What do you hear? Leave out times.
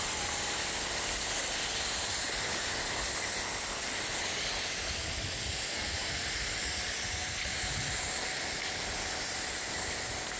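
Steady outdoor noise.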